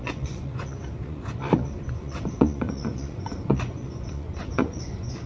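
Crunchy food being chewed close to the microphone: about five sharp crunches at irregular spacing, roughly one a second from about a second in, with fainter ticks between, over a steady low hum.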